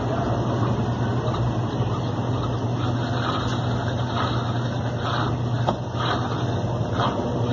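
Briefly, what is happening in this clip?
Consul CWB12 top-loading washing machine in its spin cycle.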